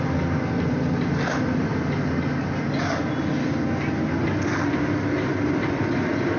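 Doosan hydraulic excavator's diesel engine running steadily, with three short sharp knocks spaced about a second and a half apart.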